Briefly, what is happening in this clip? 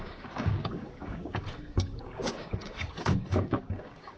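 Irregular knocks and thumps on a small boat's fibreglass deck as a freshly landed snapper is handled and unhooked, over steady wind and water noise.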